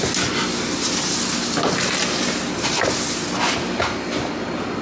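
A spoon stirring a drink in a mug, with a few light clinks against the side.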